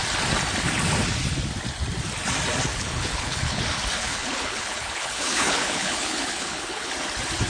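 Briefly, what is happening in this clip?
Small, gentle waves lapping and washing up onto a sandy beach, a soft hiss of water and foam rising and falling with each wash.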